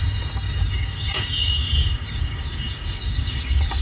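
A single sharp metallic click about a third of the way in from a break-action double-barrel shotgun being handled, over a bird's faint high trilling.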